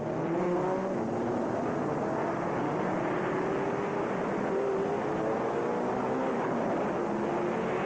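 A pack of 1960s sports-racing cars at full throttle just after the start of an endurance race, many engines sounding together, their pitches overlapping and slowly rising as they pull away.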